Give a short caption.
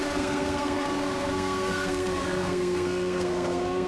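A sport motorcycle engine held at steady high revs during a burnout, its rear tyre spinning against the asphalt. The engine note stays at an even pitch throughout.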